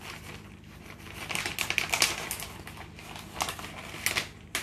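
Crinkling and clicking of plastic packaging as shredded cheese is grabbed and sprinkled over a casserole. It is densest about one and a half seconds in, with a few sharp clicks near the end.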